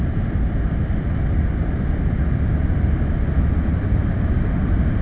Grand-Couronne, France - Boat on the Seine river
By night, the Viking Kadlin boat is passing by on the Seine river.